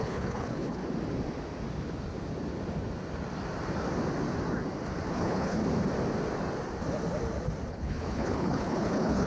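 Ocean surf washing in and breaking on a sandy beach, with wind buffeting the microphone; one sharp tap sounds about three-quarters of the way through.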